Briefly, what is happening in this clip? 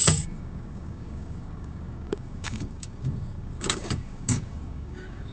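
Scania truck engine idling, heard inside the cab.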